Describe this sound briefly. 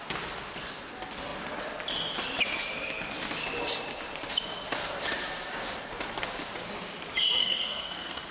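Boxing gloves smacking in a stream of sharp impacts while several pairs spar, with short high squeaks of sports shoes on the gym floor; the sound rings in the large hall.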